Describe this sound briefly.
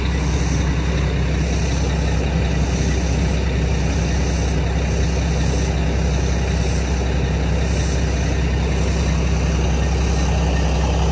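Kubota SVL95-2 compact track loader's four-cylinder turbo diesel running steadily.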